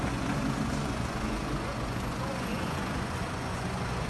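Road traffic passing: a steady low rumble of vehicle engines and tyres, with an engine hum that is strongest in the first second or so.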